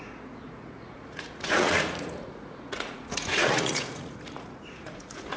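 Two brief scuffing, crunching noises about two seconds apart, footsteps on a grit-strewn wooden floor.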